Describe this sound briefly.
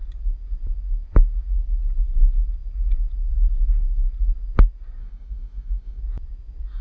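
Low rumble of wind and handling on a body-worn action camera's microphone during a cable climb, broken by about five sharp clicks and knocks as gloved hands grip the steel cable and boots step on granite.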